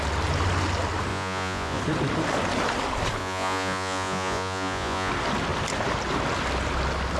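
Small sea waves washing and lapping over shoreline rocks, with wind rumbling on the microphone. A single sharp click comes about five and a half seconds in.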